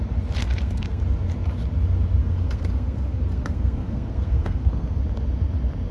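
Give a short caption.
Low, steady rumble of a pickup truck's engine idling, heard from inside the cab, with scattered sharp clicks and knocks from interior trim being handled as the rear centre armrest is folded down.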